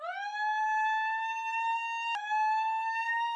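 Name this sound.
woman's voice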